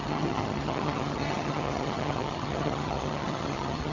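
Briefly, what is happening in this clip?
S-Bahn train heard from an escalator climbing up to the platform, over a steady hum of station and escalator noise with scattered clicks.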